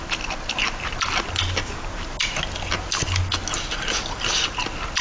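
Close-miked chewing of a mouthful of noodles: scattered short, wet mouth clicks and smacks, several a second at times, over quiet room tone.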